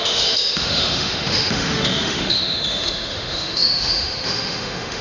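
A basketball bouncing on a hall floor during a game, a few irregular thuds among the noise of the hall, with short high squeaks from players' shoes.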